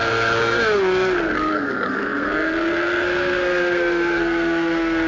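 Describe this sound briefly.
Honda CBR600RR inline-four engine running hard, heard close up from behind the fairing.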